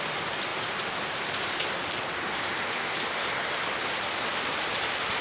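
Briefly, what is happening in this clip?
Steady rain falling: an even hiss with scattered ticks of individual drops.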